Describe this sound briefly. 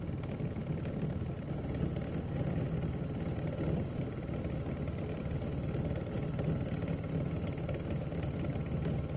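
Titan TM25V benchtop milling machine cutting bright mild steel with a 9 mm end mill under a steady X-axis table feed, conventional milling at about 530 rpm. A steady motor and spindle hum sounds under the even noise of the cutter working through the steel.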